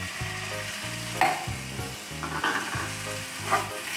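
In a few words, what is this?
frying food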